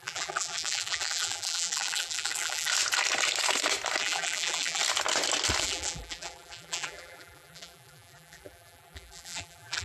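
A Yu-Gi-Oh booster pack's foil wrapper being torn open and crinkled for about six seconds, followed by quieter, sparse rustling as the cards are handled.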